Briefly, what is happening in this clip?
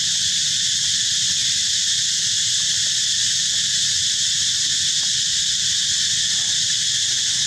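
A steady, high-pitched insect chorus drones without a break.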